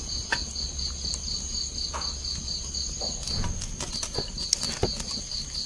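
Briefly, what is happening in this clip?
Crickets chirping in a continuous high trill.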